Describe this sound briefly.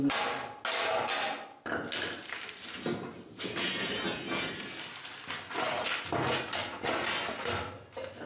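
Hammer blows on steel rebar being driven through the holes of a steel-plate snow-guard bracket.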